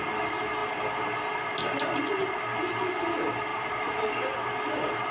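Oil sizzling and crackling in a frying pan as breaded banana-peel strips fry, over a steady hum. There are a couple of light clicks about two seconds in.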